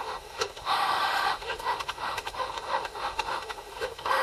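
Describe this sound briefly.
Cricut Joy cutting machine cutting vinyl.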